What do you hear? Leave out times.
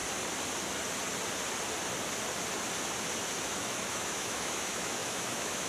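Small canyon waterfall pouring into a rock pool: a steady, unbroken rush of falling water.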